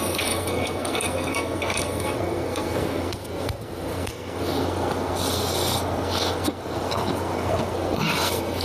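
Light metallic clinks and three sharp taps about three and a half seconds in as square-head bolts are handled and fitted through an anvil's mounting holes into its steel stand, with a couple of brief rubbing sounds later, over a steady low hum.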